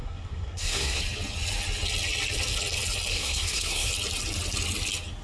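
Rice-washing water poured from a bowl into a metal pot: a steady splashing pour that starts about a second in and stops about five seconds in.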